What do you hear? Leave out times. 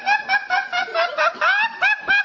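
A young man laughing uncontrollably.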